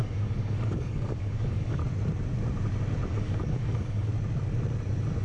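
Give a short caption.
ATV engine running steadily while riding, a low even drone that holds at much the same pitch.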